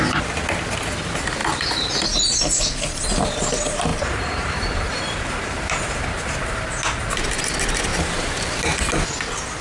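Scattered light clicks and knocks as a small wooden box and its metal fittings are handled and set down on a wooden workbench, about ten sharp taps at uneven intervals, with a cluster near the end.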